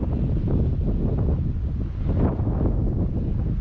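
Wind buffeting the microphone: a loud, steady, gusty rumble.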